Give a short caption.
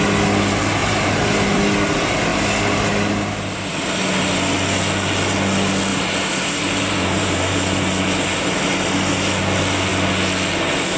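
Claas Jaguar self-propelled forage harvester working in standing maize.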